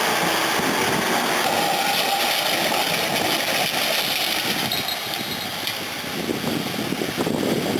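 Vehicle crash test: a loud, steady mechanical rush of the test car's run, with a few sharp knocks as the car strikes a concrete road barrier and overturns.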